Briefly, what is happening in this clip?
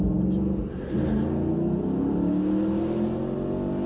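Dodge V8 muscle car engine accelerating hard.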